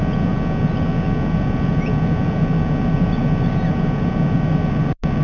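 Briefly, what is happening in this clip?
Steady low rumble and hiss of outdoor background noise from a nest-camera microphone, with a few faint steady hum tones and faint short bird chirps now and then.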